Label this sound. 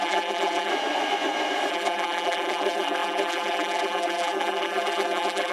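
lathe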